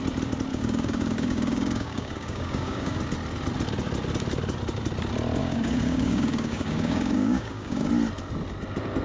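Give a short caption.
Husqvarna enduro dirt bike engine on-board, revving up and shutting off again and again as the bike is ridden along a rough, twisting trail.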